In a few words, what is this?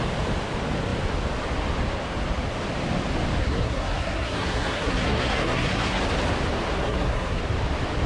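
ocean waves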